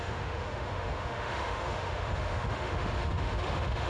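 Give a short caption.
Freightliner Class 66 diesel-electric locomotive, its two-stroke V12 diesel running under load, hauling a train of loaded hopper wagons on the approach.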